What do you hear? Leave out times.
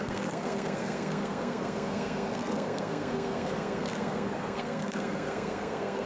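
Close-miked eating by hand: chewing with wet mouth clicks and fingers squishing rice and snail curry, with scattered short clicks.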